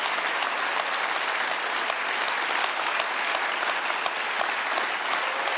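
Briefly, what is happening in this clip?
An audience applauding.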